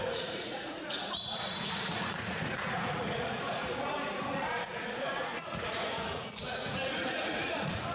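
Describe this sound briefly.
Basketball game in a large gym hall: the ball bouncing on the wooden court amid players' voices calling out, with the echo of the big hall.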